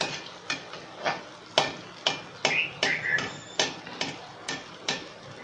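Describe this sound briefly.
Perforated metal slotted spoon working hot ghee over anarse frying in an aluminium kadhai.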